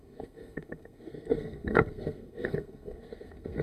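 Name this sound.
airsoft rifle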